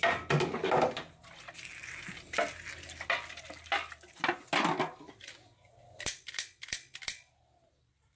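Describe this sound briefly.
Sledgehammer repeatedly smashing an iPhone on a concrete floor.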